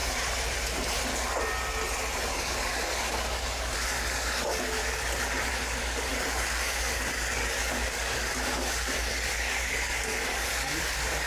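Chicken pieces in thick masala sizzling and frying in a metal kadai while a spatula stirs them. A steady frying hiss runs throughout, with a few short knocks of the spatula against the pan.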